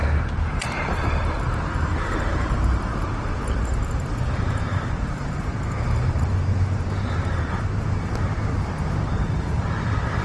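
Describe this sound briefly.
Steady low rumble of distant road traffic.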